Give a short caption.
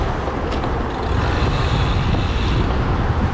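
Steady wind rumble on the microphone with tyre and road noise from riding a bicycle.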